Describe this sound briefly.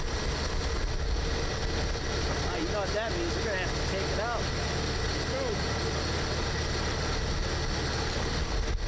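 Jeep Wrangler TJ engine being cold-started in about five degrees Fahrenheit.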